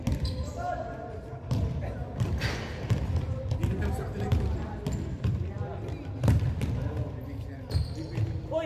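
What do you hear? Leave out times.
Basketball bouncing on a hardwood gym floor, with players' voices calling out, echoing in a large gym.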